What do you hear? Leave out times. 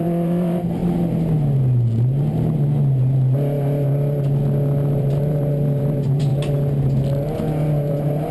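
Race car's engine heard from inside its stripped, roll-caged cabin, driven hard on a track.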